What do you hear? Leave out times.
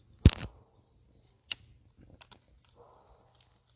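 Crumpled paper burning: scattered crackles and small pops as the flame eats into the sheet.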